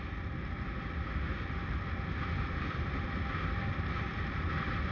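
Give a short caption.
Wind rushing over the microphone of a camera carried in paraglider flight.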